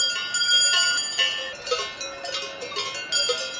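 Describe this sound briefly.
Cowbells clanking irregularly on grazing cows.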